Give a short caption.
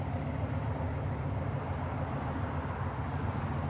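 Several classic American muscle cars driving past one after another, each engine's exhaust note running steadily as it passes.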